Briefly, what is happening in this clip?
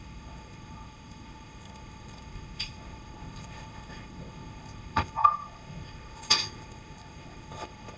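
Steel meat cleaver chopping through air-fried roast pork belly onto a plastic cutting board.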